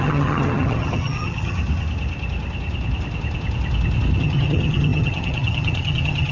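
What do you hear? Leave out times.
Heavy truck's diesel engine running at low speed as the truck rolls slowly forward, a steady low drone.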